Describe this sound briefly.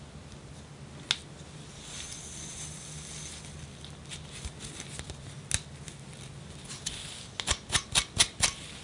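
Dandruff flakes of seborrheic dermatitis being scratched and lifted off the scalp: stretches of dry scraping broken by sharp clicks.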